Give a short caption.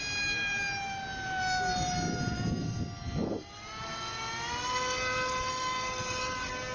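Radio-controlled model airplane motors whining. One model passes with its pitch slowly falling.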